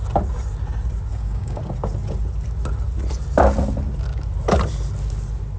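Three short, sharp knocks, the loudest a little past halfway, over a steady low rumble.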